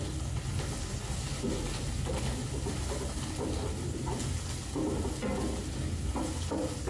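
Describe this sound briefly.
Chopped peppers and tomatoes for menemen sizzling in oil in a pan, stirred with a plastic spoon in irregular scraping strokes.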